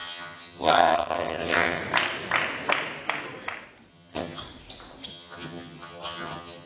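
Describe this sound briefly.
Table tennis ball clicking off rackets and table in quick exchanges, in several rallies separated by short pauses. Loud voice shouts break in during the rallies.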